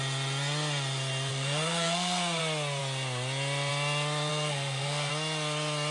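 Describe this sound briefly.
Husqvarna 395XP two-stroke chainsaw cutting through a thick trembesi (rain tree) log at full throttle, its engine note sagging and recovering as the chain loads up in the wood.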